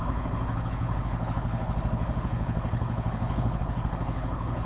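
Bajaj Pulsar N160's single-cylinder engine idling steadily, with an even, fast pulse.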